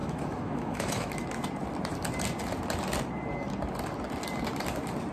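A large, thin folded paper instruction manual being unfolded and handled, crinkling and rustling in quick, irregular crackles.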